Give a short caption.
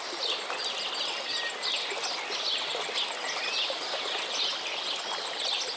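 A rocky stream running over stones and small cascades: a steady rush of water with many small bubbling splashes. Birds chirp briefly now and then.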